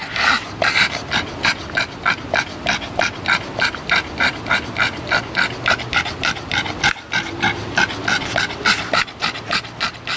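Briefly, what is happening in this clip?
A Boston Terrier panting hard in a rapid, steady rhythm, open-mouthed: she is overheated and panting to cool down.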